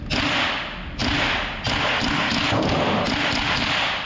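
A run of about ten gunshots on a shooting range, irregularly spaced and coming faster in the second half, each trailing off in echo.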